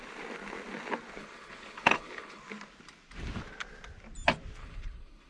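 Mountain bike and rider's gear handling noise as the bike comes to a stop: a few sharp clicks and scuffs over light wind on the microphone, one of them, about four and a half seconds in, a short ringing metallic click.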